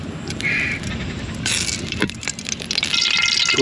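Ghee sizzling as it melts in a hot aluminium karahi, faint at first and then a loud, dense crackle from about three seconds in. A single sharp clink of the metal spoon against the pan a little after two seconds.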